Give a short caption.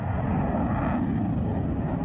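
Loud, steady jet noise from a Eurofighter Typhoon's twin EJ200 turbofan engines as the jet manoeuvres overhead.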